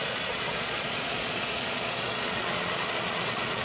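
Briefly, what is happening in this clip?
Handheld fiber laser brazing galvanized steel with silicon bronze wire, heard together with its extraction and cooling equipment: a steady rushing hiss with a faint high whine running through it.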